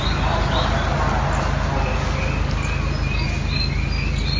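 Small birds chirping in the background, short high notes repeated again and again, over a steady low hum.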